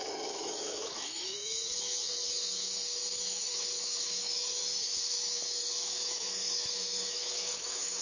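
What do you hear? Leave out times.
Electric drive motor and gearbox of an HG P402 RC crawler truck whining.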